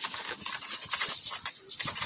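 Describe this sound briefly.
Screwdriver working screws out of a scooter's plastic handlebar cover: many small irregular clicks and scrapes of metal tool on screw and plastic.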